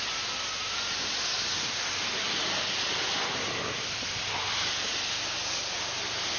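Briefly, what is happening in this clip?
Self-serve car wash high-pressure wand spraying water onto a car's body, a steady loud hiss with a low hum beneath it.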